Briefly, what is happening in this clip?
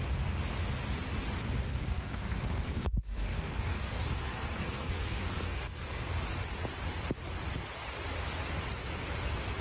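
Heavy rain falling in woodland: a loud, steady hiss.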